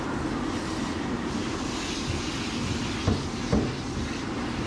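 Water spraying from a hand-held hose nozzle onto a dog's coat and the stainless steel tub: a steady hiss that grows brighter about two seconds in. Two short knocks come a little after three seconds.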